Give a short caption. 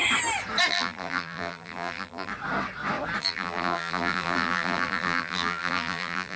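Domestic geese honking among a mixed flock of farmyard fowl, the calling going on throughout.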